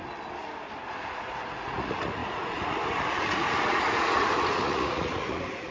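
A 2015 Crane Carrier LET2 rear-loader garbage truck with a Heil PowerTrak body drives by. Its engine and tyres grow louder as it turns toward and passes close to the microphone, then the sound fades away near the end.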